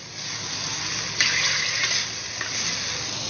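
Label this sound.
stirring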